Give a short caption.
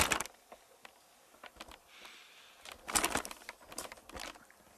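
Handling noise from a hand-held camera being moved and repositioned: scattered knocks, rubs and clicks.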